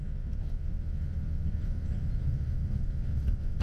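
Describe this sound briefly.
Steady low rumble of road and engine noise inside a moving coach bus's cabin, partly stripped out by noise reduction.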